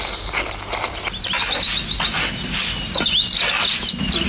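Small songbirds chirping and twittering outdoors, with short intermittent scrapes and knocks that grow louder toward the end.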